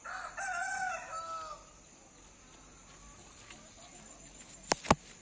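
A rooster crows once in the background, a single pitched call about a second and a half long that drops in pitch at its end. Near the end there are two sharp knocks close together.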